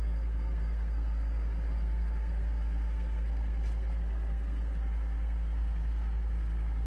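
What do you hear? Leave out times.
John Deere 325 skid steer's diesel engine running steadily under load.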